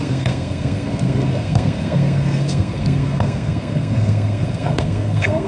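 Four sharp hand hits on a volleyball, about a second and a half apart, the second one the loudest, over a low background hum.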